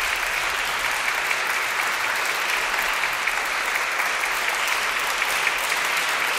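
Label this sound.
applause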